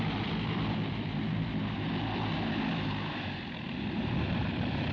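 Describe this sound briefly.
Bristol Brabazon's eight Bristol Centaurus radial engines and contra-rotating propellers running steadily as the airliner rolls along the runway after landing.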